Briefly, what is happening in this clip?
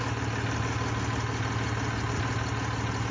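Massey Ferguson 5610 tractor's four-cylinder diesel engine idling steadily.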